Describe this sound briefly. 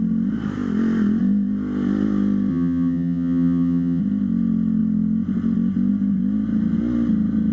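Off-road dirt bike engine running continuously under throttle, its pitch wavering up and down as the revs change.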